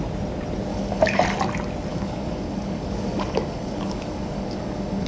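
Distilled water pouring from a plastic gallon jug through a funnel into a motorcycle radiator, a faint steady trickle, with a few light clicks about a second in and again near the end.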